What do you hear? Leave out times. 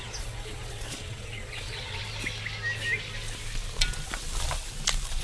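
Rural outdoor ambience: faint bird chirps over a low steady hum.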